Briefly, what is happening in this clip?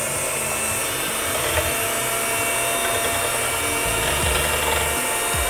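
Electric hand mixer running steadily, whipping heavy cream.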